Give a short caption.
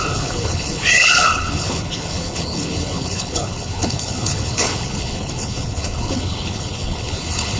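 Indian peafowl calling.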